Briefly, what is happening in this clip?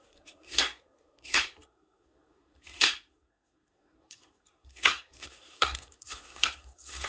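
Kitchen knife cutting a peeled apple and striking a wooden cutting board: about eighteen crisp, irregular cuts, some in quick runs of two or three.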